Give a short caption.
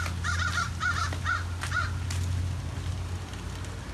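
A bird calling outdoors.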